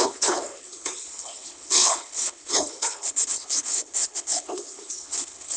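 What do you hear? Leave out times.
Steel spoon scraping and clinking against a steel kadai, stirring onion and ginger frying in oil, with a steady sizzle underneath.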